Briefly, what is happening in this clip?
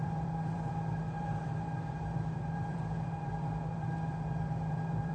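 Stuttgart rack railway railcar running downhill, heard from inside the driver's cab: a steady rumbling drone with a constant whine from its drive that holds the same pitch throughout.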